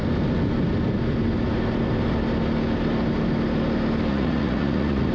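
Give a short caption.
ATV engine running steadily while riding, holding one even engine note.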